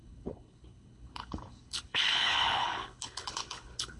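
Drinking juice from a glass, with small wet clicks of sipping and swallowing, then a sudden loud breathy exhale after the drink about two seconds in that fades within a second. Near the end comes a quick run of about six light clicks.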